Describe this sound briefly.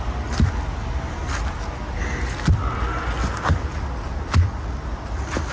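Footsteps on a path thick with fallen leaves.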